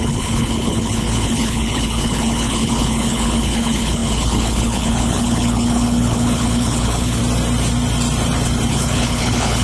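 Motor vehicle engine running at a steady speed with road noise, a constant low hum with no change in pitch.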